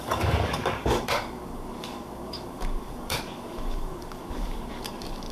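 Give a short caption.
An egg being cracked against a glass mixing bowl and opened into it.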